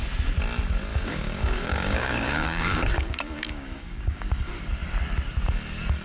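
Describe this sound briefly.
Motocross bike engine revving up hard and dropping back again and again as the rider accelerates out of turns and shifts through the gears, with heavy wind buffeting on the helmet-mounted microphone.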